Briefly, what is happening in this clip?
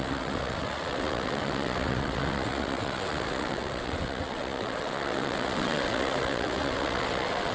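A steady rushing noise with a low rumble, unbroken and even in level.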